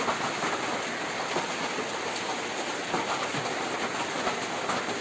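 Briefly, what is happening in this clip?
Heavy hailstorm: hail pelting down in a dense, steady noise that never lets up.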